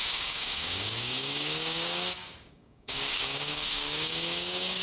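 Air-compressor blow gun blasting compressed air at a fidget spinner in two bursts of about two seconds each, with a loud hiss. Under the hiss the spinner whirs, its hum rising in pitch as it spins up.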